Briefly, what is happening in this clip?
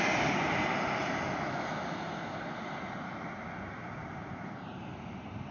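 Boeing 757-200 freighter's twin jet engines on landing approach, growing steadily louder as the airliner passes low.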